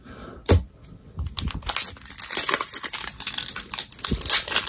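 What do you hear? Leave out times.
Foil wrapper of a Pokémon Vivid Voltage booster pack being torn open and crinkled by hand.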